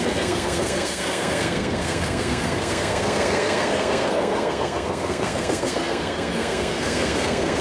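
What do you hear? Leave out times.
Freight train cars rolling past close by: a steady rumble of steel wheels on rail with a rhythmic clickety-clack over the rail joints.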